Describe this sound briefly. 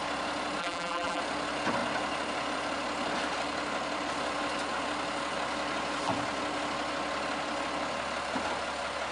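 Peterbilt 320 garbage truck's diesel engine idling steadily, with a few faint knocks as yard-waste cans are tipped into the front container.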